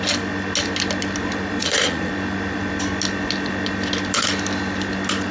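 Scattered light clicks and taps of makeup brushes and cosmetics being handled, the loudest a little over one and a half seconds in and a quick double click near the end, over a steady low electrical hum.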